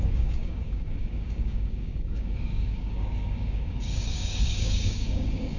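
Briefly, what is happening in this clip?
Running noise of a Pesa SunDeck double-deck passenger coach heard from inside its lower deck: a steady low rumble that grows gradually quieter as the train slows for a station.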